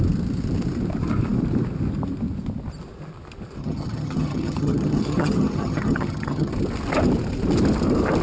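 Mountain bike riding down a rocky, gravelly trail: tyres crunching over loose stones and the bike rattling, with wind on the microphone. It eases off briefly about two and a half seconds in, then the clattering over stones grows busier.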